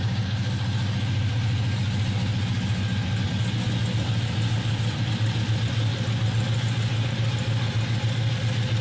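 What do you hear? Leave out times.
GM LS1 5.7-litre V8, freshly swapped into a Datsun 240Z and on its first run, idling steadily with no revving.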